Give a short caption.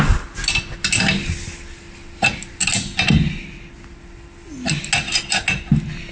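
Plastic windscreen cowl (scuttle) panel of a Renault Mégane II being pressed and fitted back into place by hand: irregular bursts of plastic rubbing, scraping and clicking, with a faint steady hum underneath.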